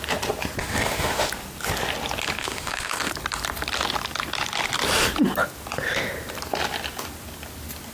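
Soft crackling, scratchy ASMR sounds of a silicone bristle brush handled close to the microphone, with a brief low voice sound about halfway through.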